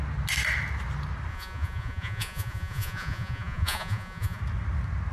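Small clicks and taps of a metal brake hose fitting being worked into place by gloved hands, with a sharper click about half a second in and another at about four seconds.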